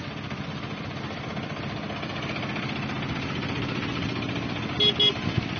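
Vehicle engine running steadily, with a horn giving two short toots about four and a half seconds in.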